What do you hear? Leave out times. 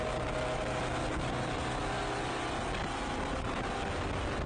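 Motor vehicle engine and road noise at cruising speed, heavily overlaid by wind buffeting the microphone.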